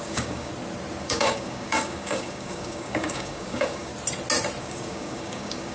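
Plastic spatula stirring whole spices frying in oil and ghee in a nonstick pot: about nine sharp, irregular clicks and ticks as it knocks the pot, the loudest about one and a half and four and a half seconds in.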